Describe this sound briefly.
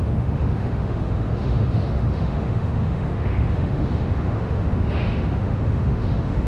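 Outdoor ambience: a steady low rumble of distant traffic, with short high bird chirps, a few at a time, throughout.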